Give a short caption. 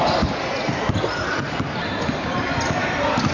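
Live game sound of a basketball game in a large gym: a ball bouncing on the hardwood court amid indistinct voices of players and spectators.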